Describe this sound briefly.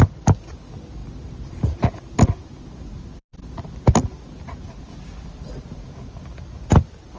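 Irregular sharp clicks and taps, about a dozen, from a handheld phone being handled, over a faint low hum.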